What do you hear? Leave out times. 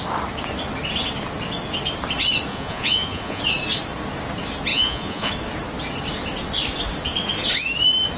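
European goldfinches twittering and singing: a continuous run of quick, high chirps and short trills.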